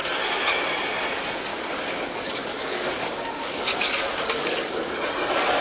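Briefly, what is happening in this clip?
Loaded coal wagons of a long Babaranjang coal train rolling slowly past, a steady rumble of wheels on rail with scattered clicks and clanks.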